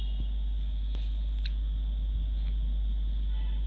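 A steady low hum, with a couple of faint soft clicks about one and a half seconds in.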